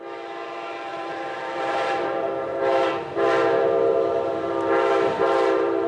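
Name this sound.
train horn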